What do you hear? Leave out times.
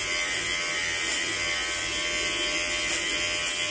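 Electric hair clippers running with a steady buzz as they cut hair at the side of the head.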